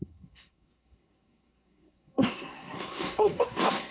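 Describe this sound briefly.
A mother cat and her kitten play-fighting in an empty bathtub: soft scuffling of paws on the tub.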